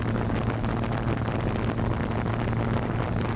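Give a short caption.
Blade 350 QX quadcopter's motors and propellers running in flight, a steady hum heard from the camera mounted on the aircraft, with propeller wash rushing over the microphone.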